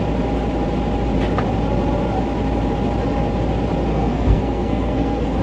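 A steady mechanical hum with a constant mid-pitched whine running under it. There is a light click about one and a half seconds in and a soft bump about four and a half seconds in.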